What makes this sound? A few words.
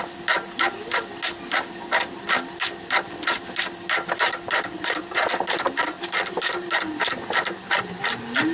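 spoon on pan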